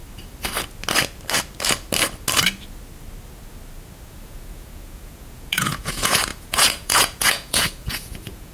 Screw top from a wine bottle off and on
A metal screw top/cap being taken off and put back on a glass wine bottle again.